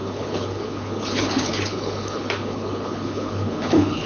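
Fish and water being tipped from a plastic container into an aquarium: faint trickling and small splashes in the tank water, over a steady low hum.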